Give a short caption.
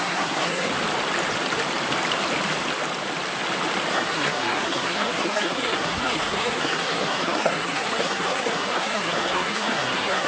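Shallow rocky river flowing steadily over and between boulders: an even, unbroken rush of water.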